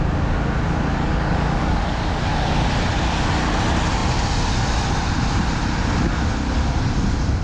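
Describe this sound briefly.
Road traffic: a steady low rumble.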